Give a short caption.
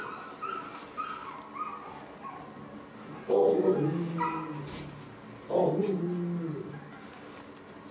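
Dog vocalising: a string of short, high whimpers.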